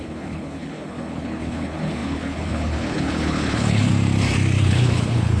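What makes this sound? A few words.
motor scooter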